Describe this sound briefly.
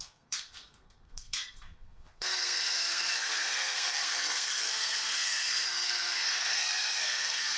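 Scattered clinks, taps and clicks of hand tools working the rear shock's mounting bolt.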